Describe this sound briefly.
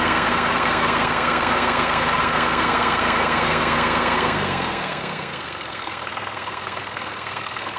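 Tractor engine idling steadily.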